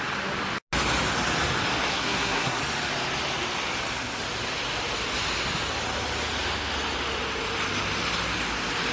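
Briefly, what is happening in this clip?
Rain hissing steadily and cars driving past on a wet road, tyres swishing through standing water with a low engine rumble underneath.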